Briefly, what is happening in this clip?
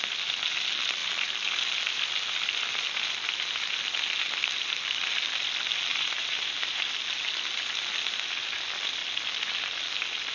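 Lamb chops and vegetables frying on a hot saj, a wide shallow steel pan.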